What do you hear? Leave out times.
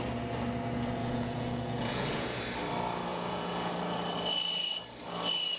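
Drill press motor running steadily, its tone shifting a couple of times.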